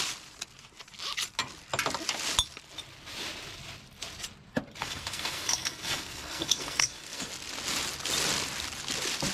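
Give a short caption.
Rubbish being sorted by hand in a bin liner: plastic bags and packaging rustling and crinkling, with repeated clinks and knocks of glass bottles and containers against each other.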